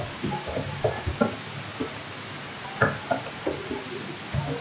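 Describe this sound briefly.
Computer keyboard keystrokes, faint irregular clicks in quick runs, typing numbers into a form.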